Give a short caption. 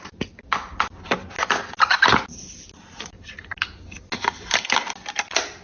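Close-up handling of a Phomemo mini printer and its packaging.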